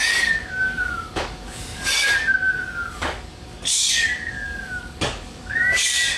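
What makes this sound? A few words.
whistle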